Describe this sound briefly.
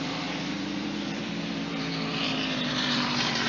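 A pack of NASCAR Winston Cup stock cars' V8 engines running at low caution-lap speed behind the pace car, a steady engine drone with wavering pitch.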